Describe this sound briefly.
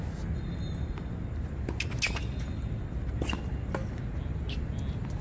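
A tennis rally on a hard court.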